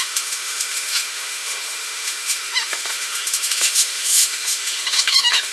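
Woven plastic sack wrapping and paper rustling and crinkling as they are cut and pulled open with a utility knife, in a string of quick scratchy crackles. A louder burst of crinkling comes near the end.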